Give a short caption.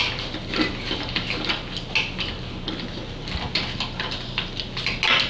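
Plastic action figure and toy motorcycle being handled: irregular clicks, knocks and scrapes of plastic parts against each other and on a wooden tabletop, with louder clusters now and then.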